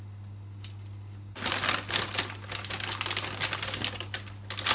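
Plastic bag being pulled open and crinkled in the hands: a dense, irregular crackle that starts about one and a half seconds in and is loudest near the end, over a steady low hum.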